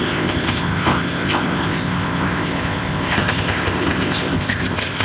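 Steady engine and road noise heard from inside the cabin of a moving car.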